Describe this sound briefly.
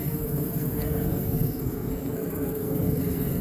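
Steady low rumble of distant traffic.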